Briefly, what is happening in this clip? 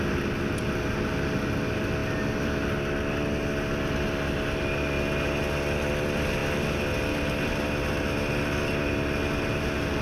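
BSA Bantam's two-stroke single-cylinder engine running steadily at road speed under a headwind, with wind noise on the microphone.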